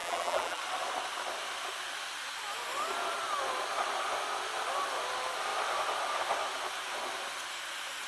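Steady hiss of road and wind noise inside a moving car's cabin. Faint wavering tones sit over it from about two and a half to six and a half seconds in.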